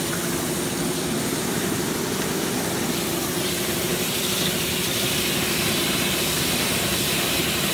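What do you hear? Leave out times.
Erusun RFC18-18-6 rinse-fill-cap water bottling machine running steadily: a constant mechanical hum over hiss, with a few faint clicks.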